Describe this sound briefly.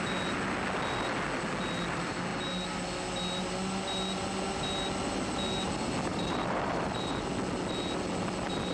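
Octocopter's electric motors and propellers whirring steadily in flight, heard through the onboard microphone.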